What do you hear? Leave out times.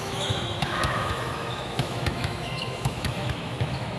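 Volleyball rally in a large, echoing gym: a series of sharp smacks from the ball being hit, with short high squeaks of shoes on the court and a steady low hall rumble underneath.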